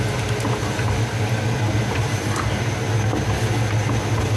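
A spoon stirring a thin stew in a metal pot, with scattered light clicks and scrapes against the pot, over a steady low hum. The stirring is continuous as a flour paste is mixed in to thicken the nihari, so that it does not form lumps.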